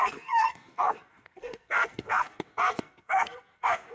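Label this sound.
dog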